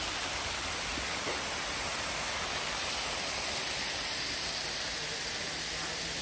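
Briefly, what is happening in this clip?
Fountain water jets spraying and splashing into a pond beside artificial cascades: a steady rushing hiss of falling water.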